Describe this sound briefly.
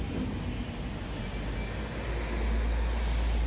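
Steady low outdoor rumble.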